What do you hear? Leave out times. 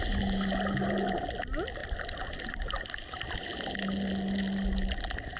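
Underwater camera sound while snorkeling: a steady hiss and crackle of water.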